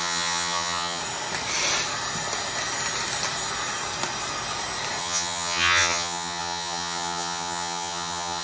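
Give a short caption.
Electric heat gun running steadily, blowing hot air to shrink plastic wrap around a gift, with a few short rustles of the film.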